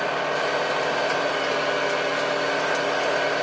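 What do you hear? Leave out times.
Tractor diesel engine running steadily under load while pulling a rotary tiller through overgrown weeds, heard from inside the closed cab.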